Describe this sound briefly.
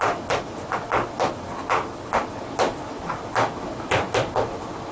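Chalk writing on a blackboard: a quick, irregular run of short, faint taps and scrapes as each stroke is made.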